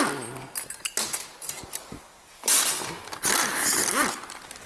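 Air ratchet run on engine bolts in about five short bursts, each a hiss of exhaust air with a motor whine that rises and falls, and light metal clinks between the bursts.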